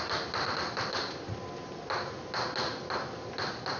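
Chalk writing on a blackboard: an irregular run of sharp taps and short scratches as symbols are written, with a brief pause near the middle.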